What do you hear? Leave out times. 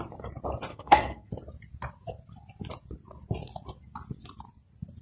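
A dog chewing and gnawing.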